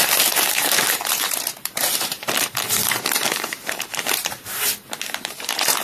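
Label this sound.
plastic bag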